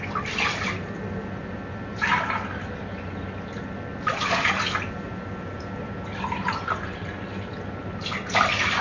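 Water poured in short runs from a glass jug into a cup and from the cup into a saucepan: five separate pours, each about half a second to a second long, a couple of seconds apart.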